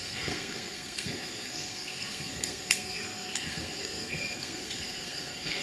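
Steady high-pitched chorus of rainforest insects, with one sharp click about two and a half seconds in.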